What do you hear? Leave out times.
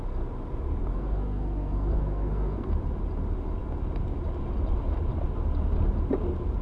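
Steady low rumble of engine and road noise inside a moving car, as picked up by a dashcam microphone.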